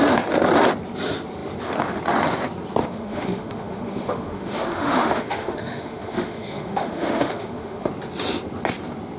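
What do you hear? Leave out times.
Metal table knife spreading frosting over a cake: irregular scrapes and swishes of the blade through the frosting and against the plate, with a few sharp clicks of metal on the plate.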